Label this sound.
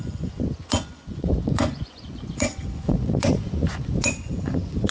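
hammer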